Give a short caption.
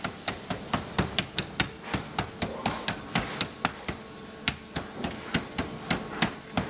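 Hard plastic cabinet legs clacking and knocking as they are handled by hand and stood on a work table.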